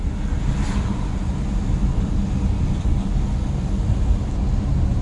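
Steady low rumble of a Volkswagen bus on the move, heard from inside the cab: engine and road noise, swelling up in the first moment. There is a faint click about half a second in.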